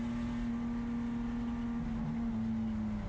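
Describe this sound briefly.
1994 Lexus SC300's 2JZ straight-six engine running hard at racing speed. The engine note holds mostly steady at high revs.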